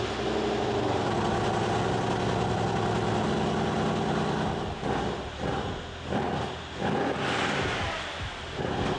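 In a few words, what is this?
car engine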